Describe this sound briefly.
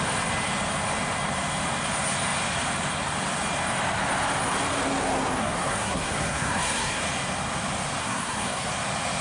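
Claas Lexion 7500 combine harvester running under load while cutting barley: a steady engine drone mixed with the rushing noise of the header and threshing gear.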